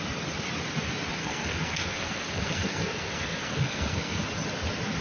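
Waterfall: a steady roar of falling, rushing water, with one sharp click about one and a half seconds in.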